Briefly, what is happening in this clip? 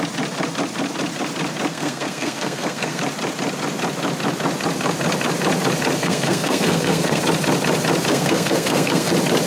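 A Clipper 2B Special grain and seed cleaner running while cleaning wheat.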